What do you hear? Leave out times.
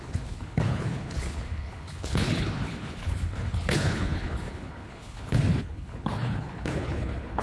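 Football being dribbled and kicked across a wooden sports-hall floor.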